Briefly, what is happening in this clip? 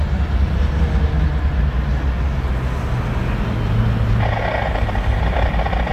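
CSX diesel freight locomotives running as the train comes along the track, with wind buffeting the microphone.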